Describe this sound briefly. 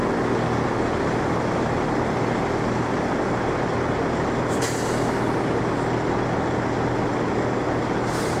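Steady rumble of a heavy diesel lorry's engine, with two short air-brake hisses.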